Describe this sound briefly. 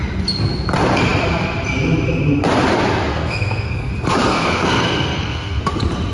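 Badminton rally.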